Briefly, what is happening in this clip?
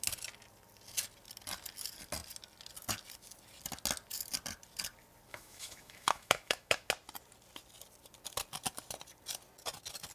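Bent-tip metal tweezers scraping and picking caked dried dirt off a rusty metal model truck part, a run of sharp scratches and clicks.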